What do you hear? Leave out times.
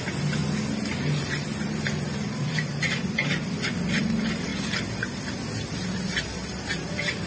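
Metal spatula scraping and knocking against a wok in quick, irregular strokes as fried rice is stir-fried, over the steady sizzle of the frying rice.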